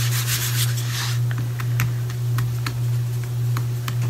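Hands pressing and smoothing a thin sheet of air-dry clay onto a plywood board: a soft rubbing hiss for the first second or so, then scattered light clicks and taps, over a steady low hum.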